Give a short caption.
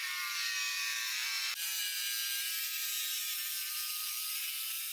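Angle grinder cutting through a steel motorcycle mudguard, a high whine that shifts in pitch as the disc bites.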